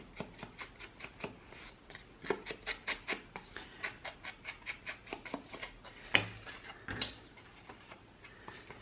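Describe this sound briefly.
Ink blending tool's foam pad rubbed and dabbed along the edges of a card tag.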